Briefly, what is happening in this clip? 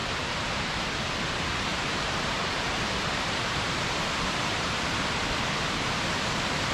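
Yudaki waterfall, a broad cascade sliding down a long rock slope, making a steady rush of falling water.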